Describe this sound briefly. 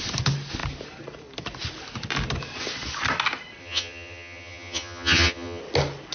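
Handling noise at a table: rustling of a cloth cover and knocks as a plastic Pyraminx puzzle is moved and set down.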